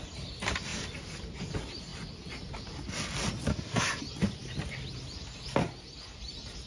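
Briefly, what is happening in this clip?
Scattered knocks and clatter of gear and a fabric sheet being handled and set down.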